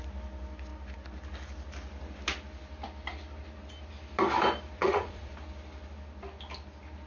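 Plastic cup and black plastic bucket knocking together as joint-compound powder is prepared: two loud sharp knocks about four and a half seconds in, with a few lighter clicks and handling sounds around them over a steady low hum.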